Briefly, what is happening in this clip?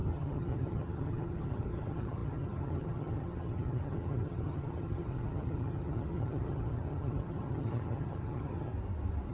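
Cabin noise of a KTM Skypark Link electric commuter train running.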